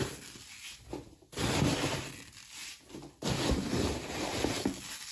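Cornstarch loose-fill packing peanuts rustling and crunching as handfuls are scooped out of a cardboard shipping box and dropped into another box, in three bursts with short pauses between.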